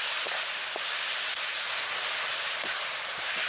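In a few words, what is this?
frying food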